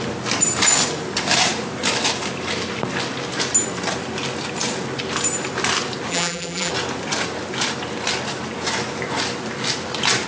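German shorthaired pointer gently mouthing and nibbling a slice of toast: a string of small, irregular crunches and clicks, a little louder about half a second in.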